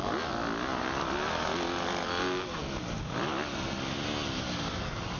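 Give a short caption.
Dirt bike engine revving hard and easing off again and again as it is ridden around a motocross track. The pitch sweeps up and drops back, over a constant rushing noise.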